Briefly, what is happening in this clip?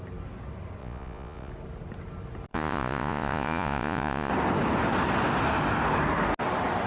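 Road traffic: cars driving past close by, an even rush of tyre and engine noise.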